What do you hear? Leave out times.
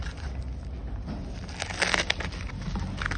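Plastic courier mailer bag crinkling and rustling as it is handled and pulled open.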